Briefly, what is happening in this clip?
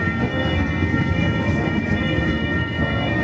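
TasRail TR-class diesel locomotives hauling a loaded coal train over a level crossing.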